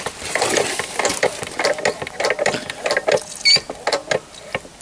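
Hand-lever diesel injector pop tester being pumped: a rhythmic series of sharp mechanical clicks and clacks from the pump strokes, about two a second. The injector gives no pop, the sign of a bad or sticking injector.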